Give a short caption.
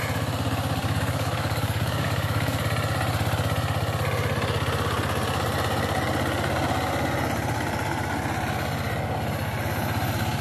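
Single-cylinder diesel engine of a two-wheel power tiller running steadily under load while its rotary tiller works dry soil.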